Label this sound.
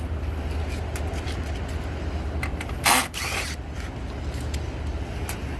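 cordless drill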